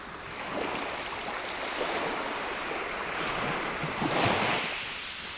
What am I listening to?
Soundscapes > Nature
250814 083954 PH Tingloy lagoon atmosphere binaural
Tingloy lagoon beach atmosphere (binaural, please use headset for 3D effects). I made this recording in the morning, at a small beach, near a place called The Lagoon by the inhabitants, on the western coast of Tingloy, a small island in Batangas Province, in the Philippines. One can hear gentle waves and wavelets lapping the shore, and some birds in the background. Recorded in August 2025 with a Zoom H5studio and Ohrwurm 3D binaural microphones. Fade in/out and high pass filter at 60Hz -6dB/oct applied in Audacity. (If you want to use this sound as a mono audio file, you may have to delete one channel to avoid phase issues).
ambience, atmosphere, island, sea, seaside, Tingloy